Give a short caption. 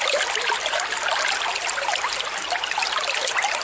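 Water trickling and babbling steadily, with a dense, even patter of small splashes.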